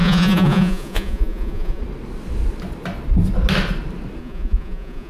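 Handling noise from drawing tools on a tabletop: a rustle in the first second, a sharp click about a second in, and a few quick knocks and taps around three to four seconds in, as a pen is set down and a water brush is picked up and put to the paper.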